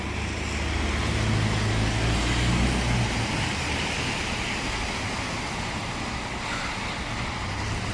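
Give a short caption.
Outdoor street ambience.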